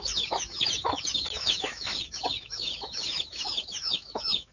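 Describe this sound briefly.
Chicken clucking in short, repeated calls, over dense high-pitched chirping that carries on throughout.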